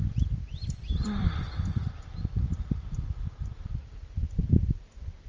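Low, uneven rumble of air buffeting the microphone, coming and going in gusts, with a few faint high bird chirps about half a second in.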